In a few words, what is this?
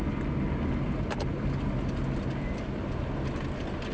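car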